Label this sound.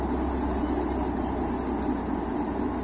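thresher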